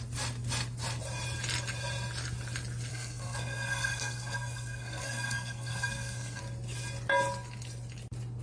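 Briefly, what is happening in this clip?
Dried anchovies stir-fried in a honeycomb stainless-steel frying pan with a spatula: a rapid run of scraping and rattling strokes against the pan, broken by sharp knocks that make the metal ring.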